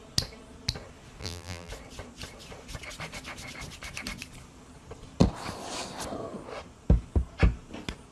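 Handling noises: scratching and rubbing with many sharp clicks, a louder swish about five and a half seconds in, and a few heavy thumps shortly after.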